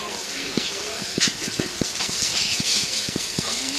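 Indistinct background voices of people talking, with a run of soft, short low taps at an irregular pace.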